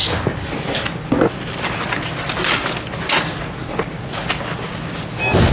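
Scattered handling sounds at a steel workbench: a paper shop towel rustling and being wiped over metal, with a few sharp clicks and taps of things being moved, and a heavier low thump near the end.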